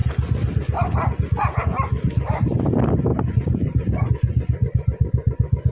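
Royal Enfield motorcycle engine running at a steady pace while riding, its exhaust beating in an even, rapid thump. A few short higher-pitched sounds come over it between about a half and three and a half seconds in.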